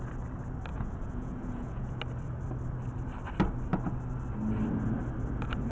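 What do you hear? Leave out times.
Steady hum of city traffic with a few sharp knocks.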